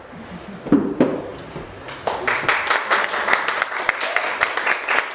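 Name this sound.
audience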